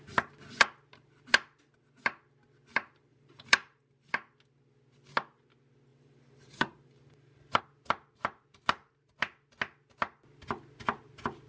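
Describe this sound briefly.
Chef's knife chopping a zucchini on a wooden cutting board.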